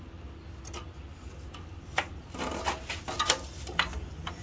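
Irregular light clicks and knocks of frame moulding strips being set against the fence and clamp on the metal bed of a frame corner-joining (pinning) machine, over a steady low hum.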